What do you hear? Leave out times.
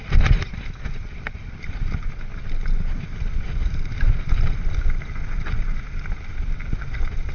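Mountain bike rattling and clattering down a rocky gravel trail, with wind rumbling on the microphone and a run of sharp knocks from hits on the rough ground.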